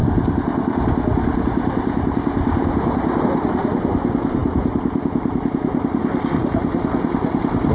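An engine running steadily with an even chugging pulse, about eight beats a second.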